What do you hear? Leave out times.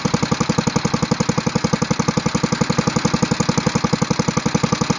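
Gibson Model D garden tractor's single-cylinder air-cooled engine idling steadily, its firing pulses coming in a fast, even beat.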